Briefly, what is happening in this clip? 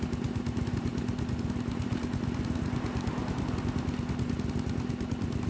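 Custom cafe-racer motorcycles idling with aftermarket exhausts, a loud steady engine drone with rapid exhaust pulses.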